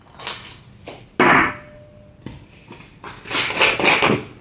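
Ice cubes tipped from a bowl into a stainless steel tumbler: a light knock, then one sharp clink with a brief metallic ring. Near the end, a second or so of crackling clatter as a plastic soda bottle is handled.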